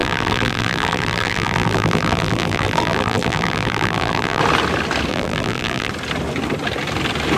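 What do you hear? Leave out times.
Wood chipper crushing sawmill waste, running steadily, while a belt conveyor feeds it offcuts and bark slabs. Occasional knocks and clatter come as wood pieces drop and are chipped.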